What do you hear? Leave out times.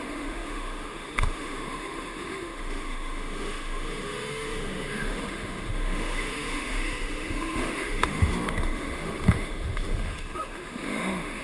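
Dirt bike engines running and revving up and down through the gears on a trail ride. A few sharp knocks come through, about four over the stretch.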